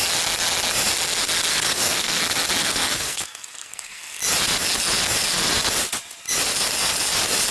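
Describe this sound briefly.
Turning gouge cutting into a spinning root block on a wood lathe: a steady loud hissing shear of wood.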